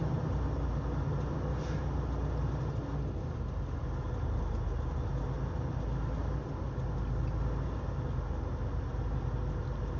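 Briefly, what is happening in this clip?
Tractor-trailer on the road: a steady, loud low rumble of engine and road noise that never lets up.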